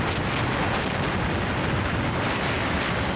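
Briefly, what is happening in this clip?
Motorcycle riding along a road at speed: steady wind rushing over the microphone, with the bike's engine running underneath.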